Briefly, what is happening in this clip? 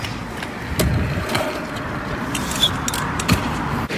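Stunt scooter rolling on concrete with a metal rattle and a few sharp clacks of the scooter hitting the ground.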